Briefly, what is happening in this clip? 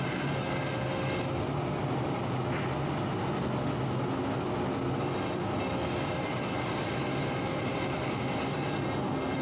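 Holz-Her Eco-Master 7120 CNC router machining a sheet panel, its spindle and dust extraction making a loud, steady machine noise.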